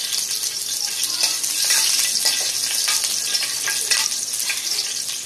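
Oil sizzling steadily in a frying pan as small pieces fry, with a spatula stirring them and clicking against the pan now and then.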